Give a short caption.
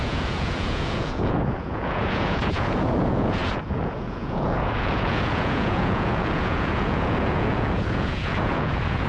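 Wind rushing hard over the camera microphone during a skydive, a loud, steady buffeting roar that dips briefly a few times.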